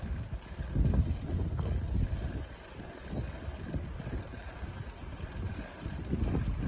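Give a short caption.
Wind buffeting the microphone of a camera on a moving bicycle, over the bike's tyre and road noise.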